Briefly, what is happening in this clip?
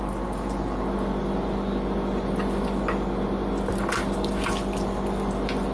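Serving spoon scooping soft baked rotini in Alfredo sauce out of a glass baking dish: soft squishing.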